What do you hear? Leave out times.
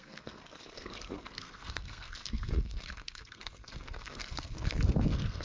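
A heap of live catfish writhing and flopping in a shallow muddy puddle: a steady crackle of wet slaps, splashes and squelching clicks, louder in places.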